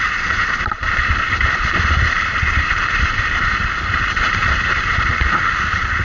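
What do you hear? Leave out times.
Tyres rolling over a snowy, rutted track.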